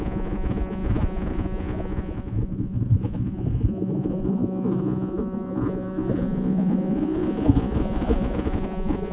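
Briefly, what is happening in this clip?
Drift car engine heard from an onboard camera, its revs swinging rapidly up and down through the corners over a constant rushing noise.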